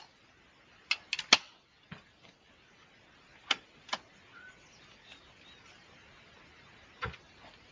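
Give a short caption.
A series of sharp clicks and knocks from hard gear being handled.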